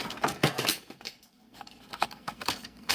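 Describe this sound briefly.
Irregular clicks and clatters of plastic objects being handled and shifted while rummaging through clutter.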